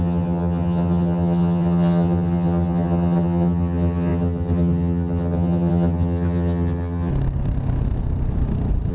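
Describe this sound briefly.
Off-road dirt bike engine running steadily under a rider on a dirt trail.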